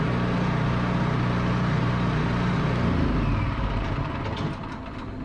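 Champion 196cc single-cylinder generator engine running steadily just after a carburetor rebuild. Its low steady note changes and fades a little about two and a half seconds in, and a few light clicks come near the end.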